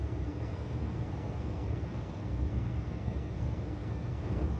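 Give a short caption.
Interior running noise of an MTR Tsuen Wan line M-Train electric multiple unit in motion: a steady rumble of wheels on rail, with a faint steady hum.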